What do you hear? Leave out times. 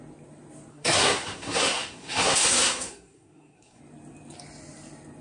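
Thick mutton curry being poured from a karahi into a glass serving dish.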